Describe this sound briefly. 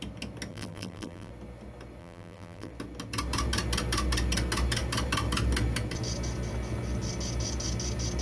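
Metal lathe running with a cutting tool turning a brass cylinder.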